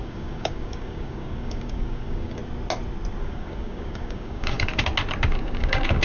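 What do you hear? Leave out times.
Typing on a computer keyboard. A few scattered key clicks.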